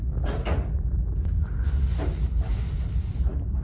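Shop-floor ambience picked up by a handheld phone: a steady low rumble with a few faint knocks. A hiss comes in about two seconds in and lasts over a second.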